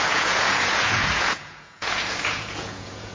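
Audience applauding. The clapping cuts off abruptly about one and a half seconds in and then returns fainter for the rest.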